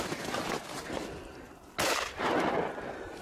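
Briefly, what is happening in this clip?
Footsteps crunching in snow.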